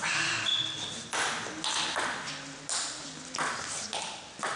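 Table tennis rally: a table tennis ball knocked back and forth, striking paddles and the table in quick, sharp hits about twice a second.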